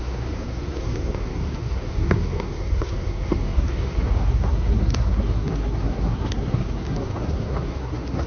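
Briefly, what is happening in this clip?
Chicken curry boiling in a large wok over a wood fire.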